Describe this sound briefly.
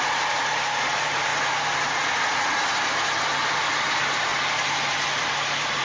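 Inclined enclosed chain conveyor and plant machinery running steadily: an even, loud mechanical noise with a constant hum underneath.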